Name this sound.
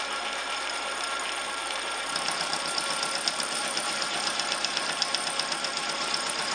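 milling machine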